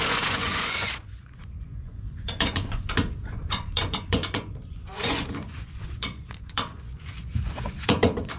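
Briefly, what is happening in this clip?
Makita 18V cordless impact driver hammering to remove 17 mm bumper bolts.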